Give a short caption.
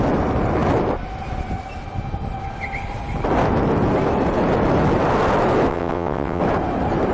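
Electric go-kart driven at speed, heard from on board.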